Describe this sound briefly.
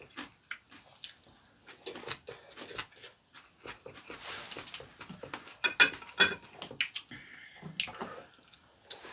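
Close-up sounds of two people eating: wet chewing and slurping, with irregular clicks of metal chopsticks against ceramic bowls and plates.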